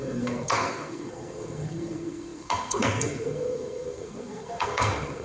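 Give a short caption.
Sharp clicks of plastic wall rocker switches flipped by hand, switching the bulbs off: one click.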